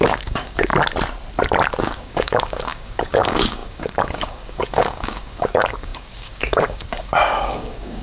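Close-miked gulping and swallowing while drinking from a plastic cup: a quick, irregular run of wet mouth and throat sounds, two or three a second.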